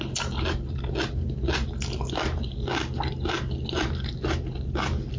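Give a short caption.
Close-up eating sounds of boiled vegetables such as cabbage leaves.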